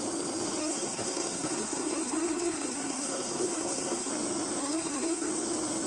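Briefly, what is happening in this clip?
Jeweller's gas soldering torch burning with a steady hiss, set to its fine flame for soldering a small jump ring closed.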